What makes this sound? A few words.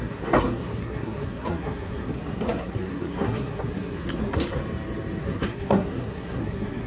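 bumper work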